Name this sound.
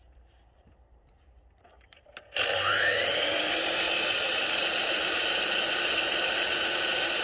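mitre saw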